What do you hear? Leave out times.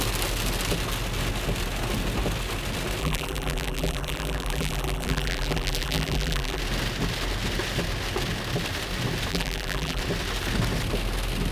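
Heavy rain pouring down on a car, heard from inside the car as a steady hiss over a low rumble.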